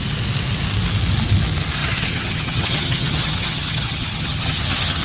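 Cheddar-filled burgers sizzling over charcoal on a stainless-steel barbecue grill: a steady hiss with small crackles.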